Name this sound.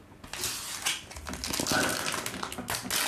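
card pack wrapper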